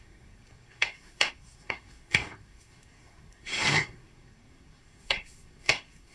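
A long metal spatula blade cutting into the crisp baked lattice crust of a pastry-cream tart: a series of short, faint scrapes, with a longer, louder stroke about three and a half seconds in.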